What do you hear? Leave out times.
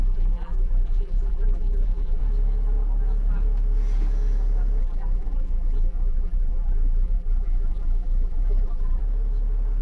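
Inside a moving single-deck bus: steady engine and drivetrain drone with a deep rumble, a constant hum and road noise.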